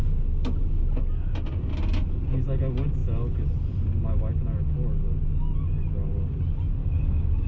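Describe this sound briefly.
Gondola cabin riding up its cable with a steady low rumble, and indistinct passenger voices in the cabin.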